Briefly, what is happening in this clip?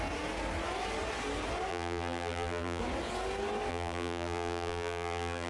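Drift cars in a tandem run, engines revving up and down repeatedly as the drivers work the throttle through the slide, over a steady hiss of sliding tyres.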